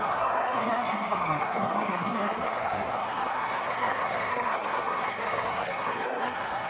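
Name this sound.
crowd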